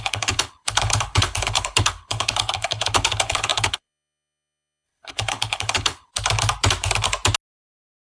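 Fast runs of clicking in five bursts, each about a second long, with a low hum beneath; each burst starts and stops abruptly with dead silence between.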